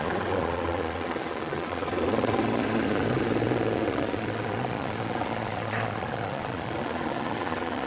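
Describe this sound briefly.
Heavy engines running in a steady low-pitched drone.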